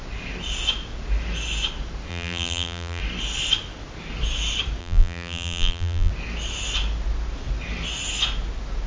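A man breathing hard and rhythmically through a warm-up, with a sharp hissing breath about once a second.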